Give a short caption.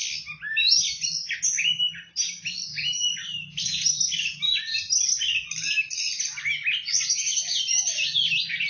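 Dense, continuous songbird chirping and warbling, many quick high notes tumbling over one another.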